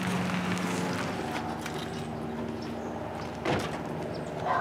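A vehicle door shutting with a single sharp thump a little over halfway through, over a steady low hum, with a softer knock about a second later.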